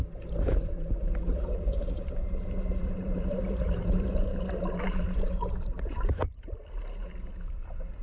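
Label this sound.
boat engine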